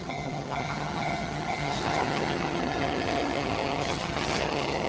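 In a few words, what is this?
freight train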